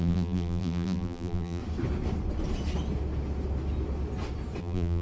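Bombardier Flexity Outlook C low-floor tram running on its track: a steady low rumble of wheels on rail with a few sharp clicks, and a steady electric drive tone that stops about half a second in.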